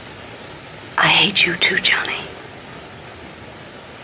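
A woman whispering a short line of film dialogue about a second in, over the faint steady hiss of an old film soundtrack.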